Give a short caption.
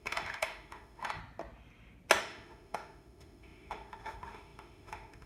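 Irregular knocks and clatters of small hard toys, a harmonica among them, being picked up and banged down by a toddler.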